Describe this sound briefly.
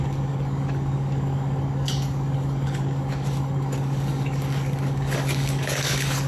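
Close-up eating sounds of someone biting into and chewing a patty melt sandwich on toast: soft, wet squishes and a few faint clicks.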